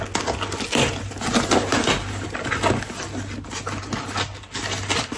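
A small cardboard box handled and opened by hand: scattered light taps, scrapes and rustles of cardboard, with one sharp click about half a second in.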